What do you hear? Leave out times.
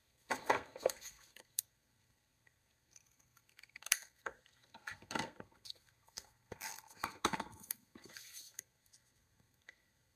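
Scissors cutting white cardstock, with paper rustling and sliding as the card pieces are handled on the mat. The sound comes in short clusters separated by quiet pauses.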